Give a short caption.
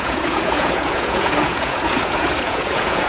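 Steady rushing of water pouring into a pool from a small cascade.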